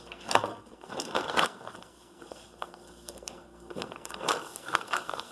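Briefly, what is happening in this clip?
Plastic vacuum-sealer bags crinkling as they are handled, in two bouts of irregular crackling.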